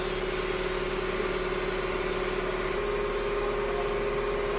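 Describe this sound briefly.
Steady mechanical hum with a constant pitch over a noisy background.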